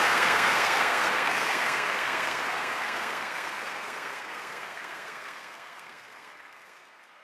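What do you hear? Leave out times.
Concert audience applauding.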